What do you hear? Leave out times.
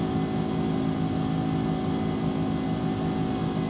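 Boeing 767-300ER jet engines running steadily, heard inside the passenger cabin beside the wing: an even rushing drone with a constant low hum of steady tones.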